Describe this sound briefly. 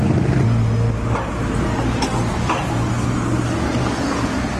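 Street traffic with car engines passing close and articulated trams running on street track.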